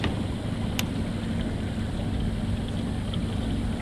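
Boat motor running with a steady low hum, and one sharp click about a second in.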